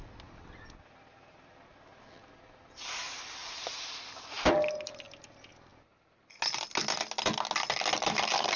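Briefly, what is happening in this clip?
Plastic toys and objects crushed under a slowly rolling car tyre, cracking, snapping and crunching in several separate bursts with silent gaps between them.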